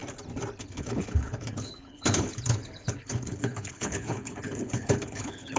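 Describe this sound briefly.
Chunks of built-up freezer frost and ice being broken loose by hand, crunching and clattering onto the freezer's wire shelf, in two louder stretches of dense cracking.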